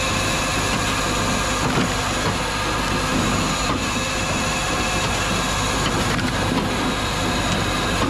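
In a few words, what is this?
tractor engine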